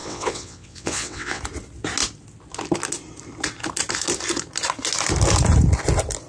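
Plastic wrapping on a trading-card blaster box crinkling and tearing as it is pulled open, in irregular crackles. A low rumble of the box being handled comes in near the end.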